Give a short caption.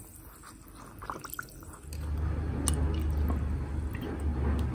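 Red cabbage leaves squished and stirred in a glass jar of dye liquid, with soft liquid sloshing and a few sharp clicks of the utensils against the glass.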